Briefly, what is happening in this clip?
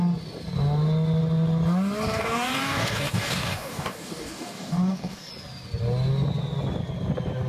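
Nissan Skyline R34 GT-R twin-turbo straight-six accelerating hard.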